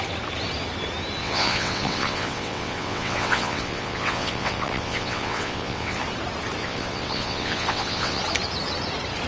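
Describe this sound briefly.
Lake water splashing and lapping as a person wades in and swims.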